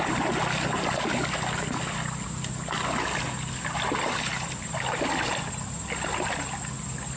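People wading through shallow muddy water, their steps sloshing and splashing at an uneven pace, roughly one splash every second.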